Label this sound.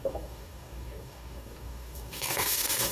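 paper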